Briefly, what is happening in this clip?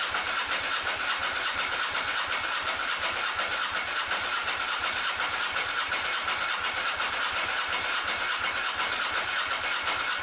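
Ducati ST4's V-twin engine turned over on its electric starter without firing, fuel pump and ignition coils disconnected.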